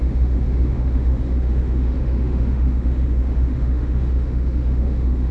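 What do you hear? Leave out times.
Car engine idling steadily, heard from inside the cabin as a low, even hum.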